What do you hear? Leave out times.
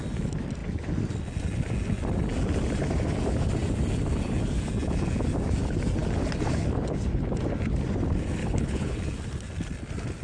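Wind rushing over the action camera's microphone while a Commencal Meta TR29 mountain bike rolls fast down a dirt singletrack, its tyres on the dirt and its parts clattering over bumps in many small clicks and rattles.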